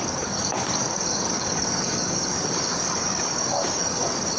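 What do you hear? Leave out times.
Insects chirping.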